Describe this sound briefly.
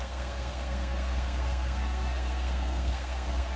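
Red Case IH tractor's diesel engine running steadily with a constant whine, as it drives a grain cart's auger unloading corn into a wagon.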